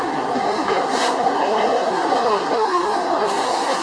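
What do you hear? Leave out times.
Heavy quarry machinery running steadily.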